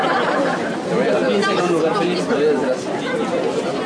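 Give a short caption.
Crowd chatter: many people talking at once.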